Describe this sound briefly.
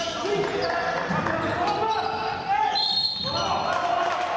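Live basketball game in a large, echoing hall: the ball bouncing on the hardwood court as players dribble, with shouted voices from players and coaches throughout.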